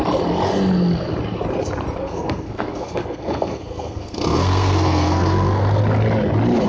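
Bajaj Pulsar motorcycle's single-cylinder engine under way. It runs quieter and lower for a few seconds, then gets louder about four and a half seconds in and holds a strong, steady note.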